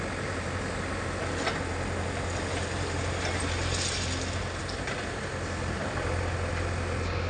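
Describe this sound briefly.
JCB 3DX backhoe loader's diesel engine running steadily while the backhoe works.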